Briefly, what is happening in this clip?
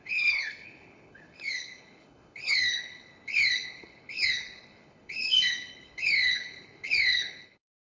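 Philippine eagle calling.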